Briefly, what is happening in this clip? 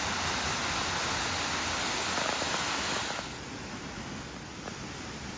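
Steady rush of falling water from a waterfall.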